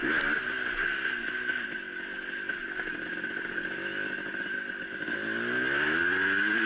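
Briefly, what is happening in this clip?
Dirt bike engine running while ridden on a trail.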